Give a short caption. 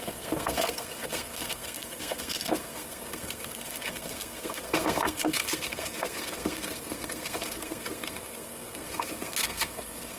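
Hands pressing the Velcro-backed plate system into a nylon M1955 flak vest.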